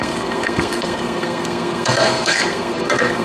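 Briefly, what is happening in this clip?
A kitchen utensil clinking, knocking and scraping against a stainless steel cooking pot in scattered strokes.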